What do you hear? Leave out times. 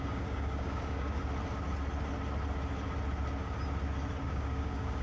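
Heavy diesel engine idling steadily with a low, even hum.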